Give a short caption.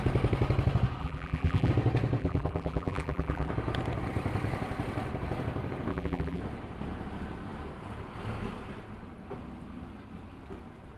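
A motor vehicle's engine running close by with a fast, even pulse.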